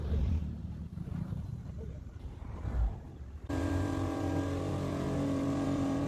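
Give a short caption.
Low workshop rumble and handling noise.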